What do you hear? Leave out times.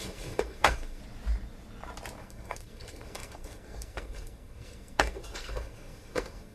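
Trading cards, card holders and a foil pack being handled and set down on a table: scattered light taps and clicks, a few of them sharper.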